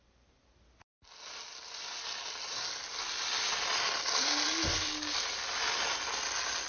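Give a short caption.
A pot of jollof rice sizzling on the stove.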